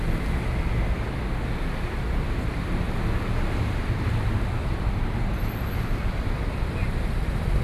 Jianguo 3rd Rd., Sanmin Dist. - walking on the Road
walking on the Road, The main road, Traffic Sound, Pedestrians, Various shops voices
16 May, 11:09